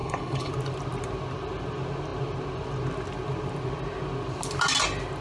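Broth poured from a ladle into a bowl of noodles, a short splash about four and a half seconds in, over a steady background hum.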